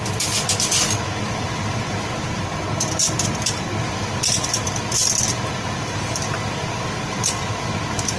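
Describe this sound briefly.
Scattered sharp clinks of cooking utensils against stainless steel pots, a wire mesh strainer and bowls as noodles are stirred, drained and served, over a steady low hum.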